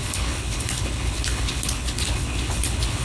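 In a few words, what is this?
tubing cutter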